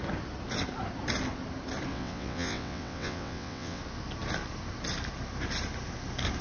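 Footsteps crunching on gravelly, icy pavement at a steady walking pace, about one crisp step every two-thirds of a second.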